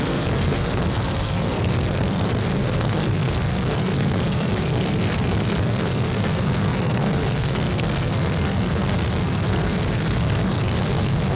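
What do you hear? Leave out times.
Fireworks grand finale barrage at close range: shell bursts so dense they merge into one continuous, overloaded rumble with no gaps between explosions.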